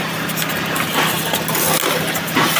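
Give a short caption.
Steel brick trowel knocking and scraping on bricks and cement mortar while bricks are set and tapped into place: scattered sharp knocks and clicks.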